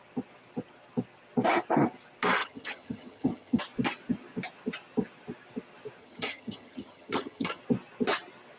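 Chalk Couture detail tool dabbing and scraping chalk paste through a silk-screen transfer onto a chalkboard. It makes a run of irregular soft taps and clicks, louder about two seconds in and again around seven to eight seconds.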